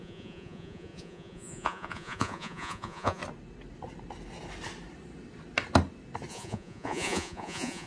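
Light handling noise of cardboard packaging on a wooden table: scattered small clicks and taps starting about one and a half seconds in, with one louder knock about five and a half seconds in and a brief rustle near the end.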